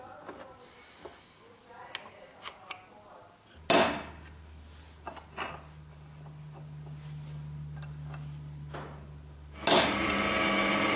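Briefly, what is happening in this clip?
Two sharp hammer taps on a small punch held against a machined aluminium part, with light clicks between them.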